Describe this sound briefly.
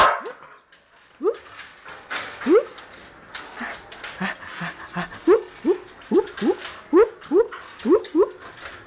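Dog barking again and again.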